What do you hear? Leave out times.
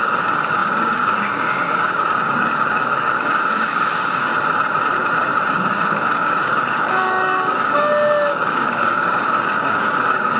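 Sound-fitted OO gauge model Class 47 diesel locomotive running, its recorded diesel engine sound played through the model's small speaker.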